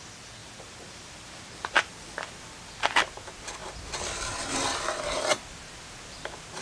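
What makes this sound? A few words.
pencil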